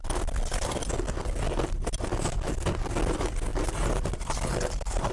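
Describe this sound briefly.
Finely crushed ice being chewed close to a lapel microphone: a dense, unbroken run of crisp crunches and crackles, with a spoon scraping through the ice.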